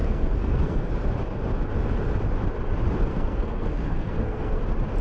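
Yamaha NMAX 155 scooter cruising on a paved road: steady wind rush over the microphone mixed with engine and tyre noise, heaviest in the low end. Near the end a faint short tone rises above it.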